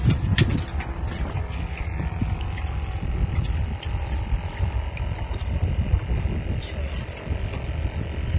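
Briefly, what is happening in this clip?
Wind buffeting a phone microphone on open water, a steady low rumble.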